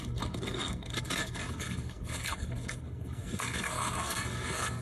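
Paper burger wrapper being handled, rustling and scraping with scattered crinkles and clicks, the crinkling thickest about three and a half seconds in.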